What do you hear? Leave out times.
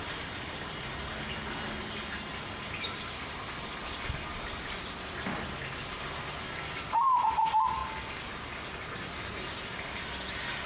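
Crossbred zebra dove (perkutut) cooing.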